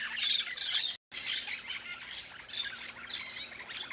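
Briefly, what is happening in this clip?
Many birds squawking and chirping at once, a dense chorus of short overlapping calls over a faint steady low hum.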